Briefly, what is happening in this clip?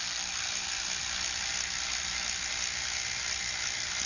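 ACDelco cordless electric ratchet running in two long spells, loosening the bolts of a Ford 8.8 rear axle backing plate. Between them is a quieter stretch of scattered light metal clicks and taps.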